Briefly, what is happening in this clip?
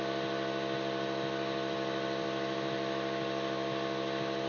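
Air compressor supplying a pneumatic engraving system, its motor running steadily at one unchanging pitch.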